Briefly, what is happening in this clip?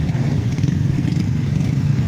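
Engines of a crowd of small motorcycles, classic Honda CBs among them, running at low revs in slow, packed traffic. The result is a steady, dense rumble with no single engine standing out.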